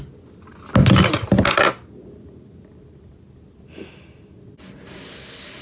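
A loud clatter of knocks lasting about a second, about half a second in. Then, near the end, the steady rubbing of a cloth wiping a tabletop close by.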